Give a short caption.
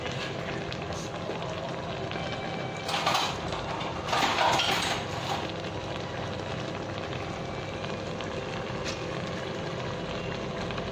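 Mushrooms and chicken small intestine sizzling steadily in a steaming stainless-steel pot as the cooking liquid cooks off.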